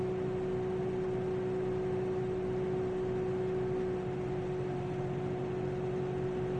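A loud, steady mechanical hum holding one constant pitch, with a slight drop in level about four seconds in.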